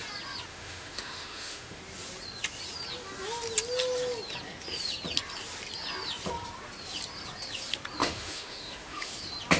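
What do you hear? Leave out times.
Chickens clucking now and then, over a steady run of short, high, falling bird chirps. A few sharp clicks cut in.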